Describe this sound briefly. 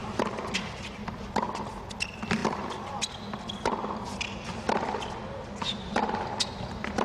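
Tennis rally on a hard court.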